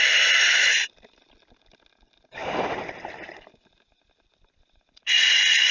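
A scuba diver breathing through the demand valve of a full face mask: two inhalations, each about a second of hiss with a steady whistle-like tone, and a softer exhalation between them.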